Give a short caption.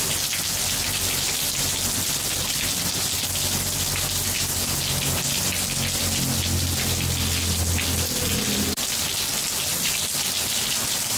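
Steady rain falling on roof tiles: a dense, even hiss with individual drops standing out.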